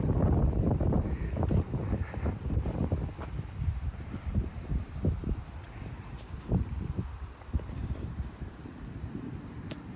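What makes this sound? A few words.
wind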